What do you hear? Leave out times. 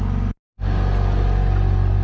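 A 2019 Mercury 9.9 hp four-stroke outboard kicker motor running steadily under way, over the splash of its wake.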